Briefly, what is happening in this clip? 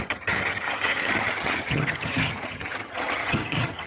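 A thin plastic bag crinkling and rustling as it is handled and small blue RJ45 connector boots are shaken out of it, with light clicks as the boots are sorted.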